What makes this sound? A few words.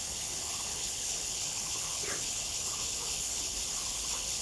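toucan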